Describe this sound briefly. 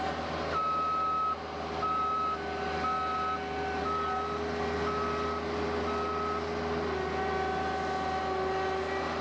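Bobcat skid-steer loader's engine running steadily.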